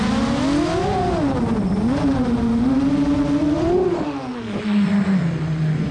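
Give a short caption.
FPV quadcopter's Flash Hobby motors spinning 8-inch props, heard from the onboard camera: a whine whose pitch rises and falls constantly with the throttle.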